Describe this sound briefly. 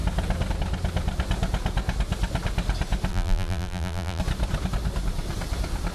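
Steam traction engines running.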